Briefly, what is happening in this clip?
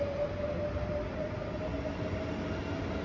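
SBB RABe 502 Bombardier double-deck electric train pulling out along the platform, its wheels and running gear rumbling a little louder over time while its traction motors give a whine that rises in pitch as it picks up speed.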